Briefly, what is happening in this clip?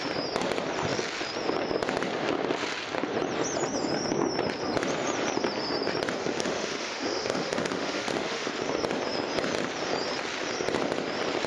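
Many fireworks and firecrackers going off at once across a city: a continuous, dense rattle of small bangs and crackles with no pause.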